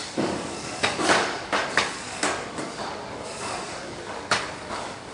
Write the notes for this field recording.
Manam Meat Market, Marché de viande de Manama - Barhain